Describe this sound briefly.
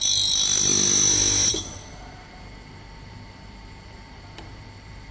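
Tool grinder's wheel grinding the relief behind a cutter's edge in two passes.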